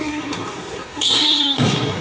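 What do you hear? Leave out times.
Futsal being played in an indoor sports hall: repeated sharp strikes of the ball being kicked and bouncing on the court, with players calling and shouting to each other.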